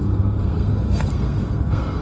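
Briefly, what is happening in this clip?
A few scattered small clicks and taps of tools, screws and metal parts as a cassette deck is worked on.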